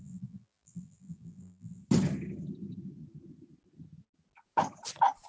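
A single thump a little over one and a half seconds in, over faint low muffled background noise.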